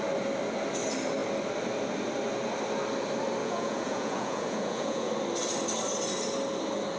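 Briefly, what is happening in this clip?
WAP-7 electric locomotive and its coaches rolling slowly past the platform as the train pulls out: a steady rumble of wheels and running gear with a constant hum, and a few brief high-pitched squeals.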